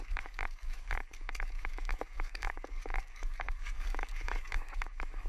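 Paintball markers firing in a match: many sharp, irregular pops, several a second, over a steady low rumble of wind on the camera microphone.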